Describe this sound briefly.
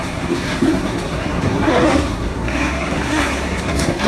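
Excavator and hydraulic container shear working scrap metal: a steady engine and hydraulic hum.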